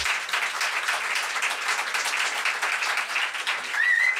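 Audience applauding, with dense, steady clapping and a short rising whistle about four seconds in.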